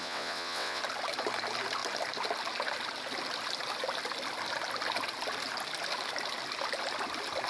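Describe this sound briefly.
Shallow stream trickling over stones, a steady rush of water.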